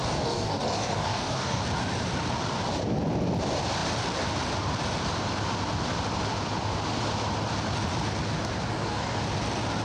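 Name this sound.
gas engine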